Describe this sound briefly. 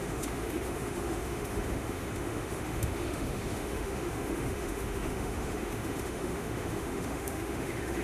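Shallow stream trickling steadily over stones, with faint small ticks of water.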